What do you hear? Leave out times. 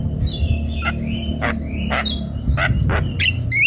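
Javan myna singing in fast runs of sharp, repeated chattering notes.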